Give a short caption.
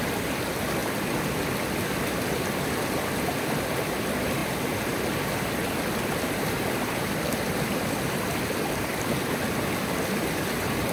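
Mountain river flowing: a steady, unbroken sound of running water over a shallow bed.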